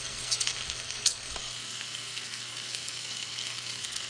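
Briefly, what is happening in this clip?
Spinach sautéing in a hot stainless steel skillet: a steady frying sizzle with scattered crackles and pops. A steady low hum runs underneath.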